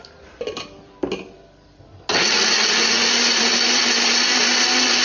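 A couple of light knocks, then about two seconds in a countertop blender switches on abruptly and runs steadily at full speed. It is grinding raw shallots, garlic, red chillies and spices with a little water into a paste.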